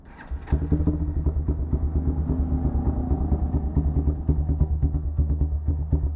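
Motorstar Z200 200 cc motorcycle engine, in a custom chopper build with twin chrome exhaust pipes, starting up about half a second in and then idling steadily with a rapid, even exhaust pulse.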